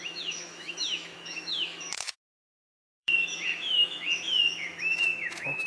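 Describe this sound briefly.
Common kingfishers calling: a run of short, high, thin whistled calls that sweep downward, repeated rapidly.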